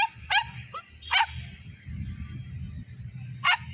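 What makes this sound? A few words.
dog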